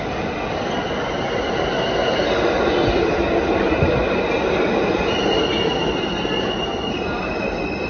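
New York City Subway R160A-2 car running, heard from inside: a steady rumble of wheels on rails. In the second half, thin high tones step down in pitch a couple of times.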